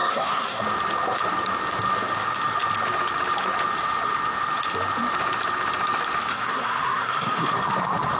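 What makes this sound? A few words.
scuba bubbles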